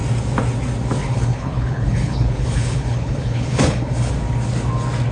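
A knife working a salmon fillet on a plastic cutting board, giving a few light clicks and one sharper knock about three and a half seconds in, over a steady low hum.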